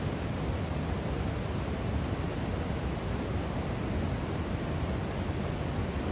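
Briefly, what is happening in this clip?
The Rhine Falls: a loud, steady rush of whitewater pouring over the falls and through the rapids below.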